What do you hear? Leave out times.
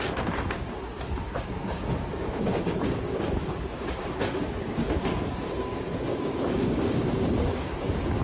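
Passenger train rolling slowly out of a station, its carriage wheels rumbling and clicking over rail joints and switches.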